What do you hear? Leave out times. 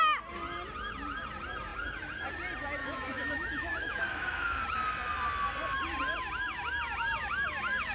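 Several police vehicle sirens sounding at once: slow wails rise and fall over fast yelps.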